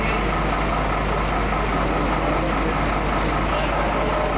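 Fire engine's motor running steadily as it pumps water to the hoses, a continuous loud drone with a low hum.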